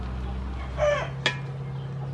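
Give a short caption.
Metal spatula scraping and clattering in a wok as razor clams, pineapple and onion are stir-fried.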